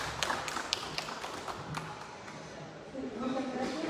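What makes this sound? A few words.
applause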